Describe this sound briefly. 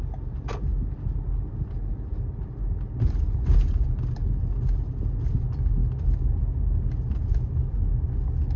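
Car cabin noise while driving, a steady low rumble of road and engine.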